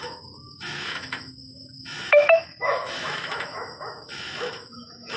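A dog barking repeatedly, about once a second. Two sharp clicks close together about halfway through are the loudest sound.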